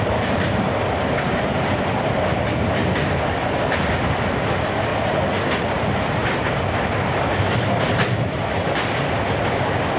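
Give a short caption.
Passenger train crossing a steel truss bridge, heard from the open coach door: a loud, steady rumble of wheels on the rails with scattered clacks.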